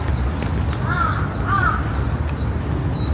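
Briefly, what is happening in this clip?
Crow cawing.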